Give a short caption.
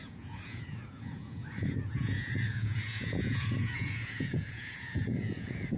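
Breeding colony of black-headed gulls calling, many harsh overlapping calls at once, over a low rumble.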